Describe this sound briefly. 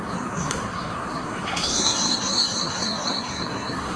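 Small songbirds chirping.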